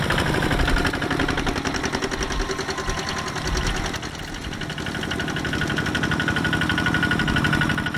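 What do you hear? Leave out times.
Single-cylinder diesel engines of two-wheel walking tractors chugging steadily as they pull loaded rice trailers through mud. The sound changes abruptly several times as different tractors pass close by.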